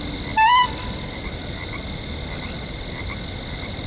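A single short frog croak with a rising, wavering pitch, about half a second in, for the frog puppet; the rest is faint hiss.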